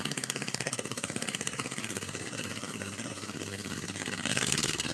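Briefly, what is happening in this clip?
1972 Sears Suburban SS15 garden tractor's 16-horsepower engine running steadily at low revs under load, hauling a water-filled 920 lb steel lawn roller up a steep slope.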